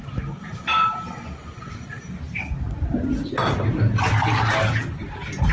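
A sharp clink with a brief ringing tone about half a second in, then a louder knock a little past halfway, followed by a rush of noise.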